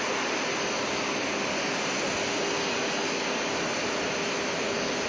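Jet aircraft engine running steadily: an even, hissing rush with a faint steady whine joining about two seconds in.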